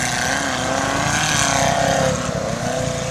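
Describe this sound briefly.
Off-road 4x4's engine revving under load, its pitch wavering up and down.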